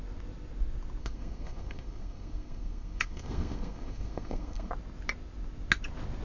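Scattered light clicks and taps from small plastic model-kit parts being handled and fitted, about half a dozen over several seconds.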